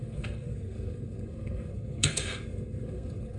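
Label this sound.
spoon and pan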